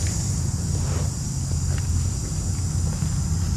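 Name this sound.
monkey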